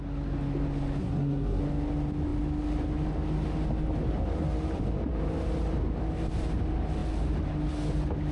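Motorboat engine running steadily at cruising speed, with wind rushing over the microphone and water noise from the hull.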